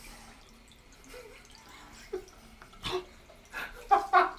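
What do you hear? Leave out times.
Water from a bathroom tap trickling into a sink as a person rinses their mouth.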